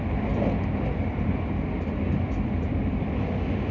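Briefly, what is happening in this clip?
Keisei Skyliner electric express train running at speed, heard from inside the passenger car: a steady rumble of wheels on the track.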